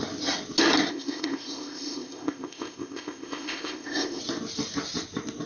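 A wooden spatula scraping and pushing a thick cashew-and-sugar dough around a nonstick kadai, still being stirred on the flame because it is not yet done. One sharp knock about half a second in stands out as the loudest sound.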